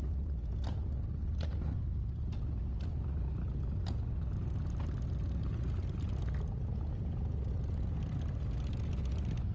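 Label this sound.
motorcycle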